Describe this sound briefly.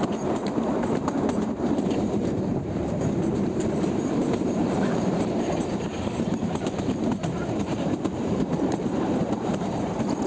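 Kalka–Shimla narrow-gauge toy train running, heard from an open carriage window: a steady rumble of wheels on the rails.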